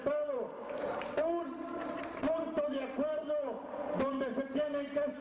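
Only speech: a man speaking Spanish without pause, addressing the rally.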